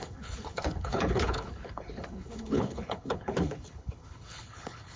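Broken plastic front-end pieces of a wrecked 2012 Volkswagen Passat being pulled and handled by hand: a scatter of plastic clicks, knocks and rattles, the sharpest about a second in and again after three seconds.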